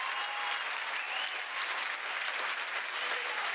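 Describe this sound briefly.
Audience applauding steadily, dense clapping with a few faint voices among it.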